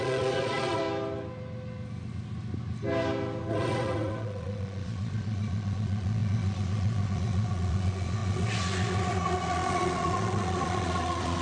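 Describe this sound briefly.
Freight train passing close by. The diesel locomotives sound their multi-note air horn.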